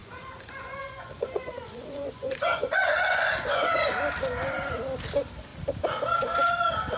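Aseel roosters crowing: one long crow about two and a half seconds in and another starting near the end, with fainter calls before them.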